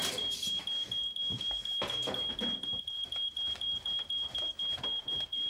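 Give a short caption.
Domestic smoke alarm sounding a shrill, rapidly pulsing beep, set off by toast burning under the grill.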